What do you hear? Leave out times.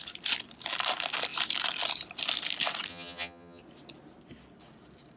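A 1990 Score football card pack's wrapper being torn open and crinkled by hand.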